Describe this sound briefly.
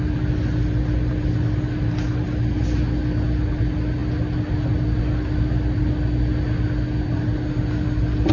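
Steady low hum with a constant pitched tone, unchanging throughout.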